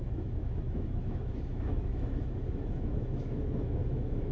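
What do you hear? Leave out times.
JR West 103 series electric train running, heard from inside a MoHa 102 motor car: a steady low rumble of wheels on rail with sharp clacks now and then from the rail joints.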